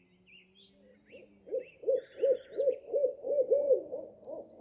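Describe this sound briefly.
Owls calling in turn. First come wavering hoots.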